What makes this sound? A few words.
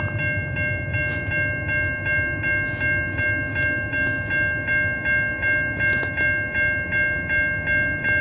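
crossing bell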